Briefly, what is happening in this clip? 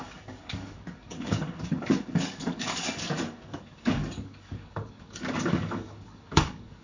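Irregular knocks, clatter and rubbing from hands working on a refrigerator cabinet at close range.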